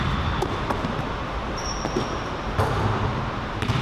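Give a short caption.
Basketballs bouncing repeatedly on a hardwood gym floor during dribbling drills, with sneakers squeaking now and then.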